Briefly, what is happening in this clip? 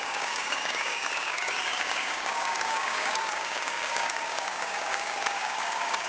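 Concert hall audience applauding: dense, steady clapping throughout, with voices cheering and calling out above it.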